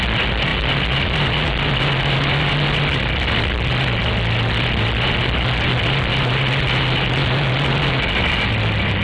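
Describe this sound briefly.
Racing kart engine at full race pace, heard up close.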